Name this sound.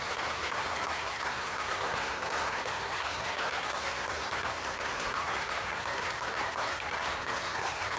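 crowd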